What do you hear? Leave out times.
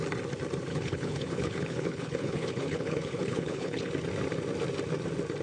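Belt-driven meat grinder running steadily, its auger crushing hard coated candies into crumbs with a loud, continuous crunching rattle.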